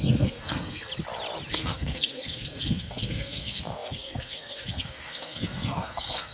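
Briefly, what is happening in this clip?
Outdoor bush ambience: many birds chirping in quick, downward-sweeping notes over a steady high insect drone, with an irregular low rumble.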